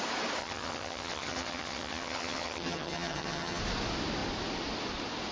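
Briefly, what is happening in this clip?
Lake Superior waves breaking on a sandy beach, a steady wash of surf.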